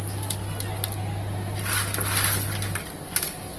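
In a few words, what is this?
hum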